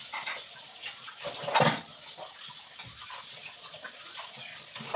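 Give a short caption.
Tap water running into a kitchen sink while steel utensils are rinsed, with several sharp clinks and clatters of metal dishes.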